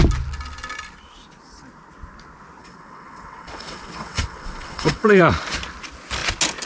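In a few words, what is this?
arrow impact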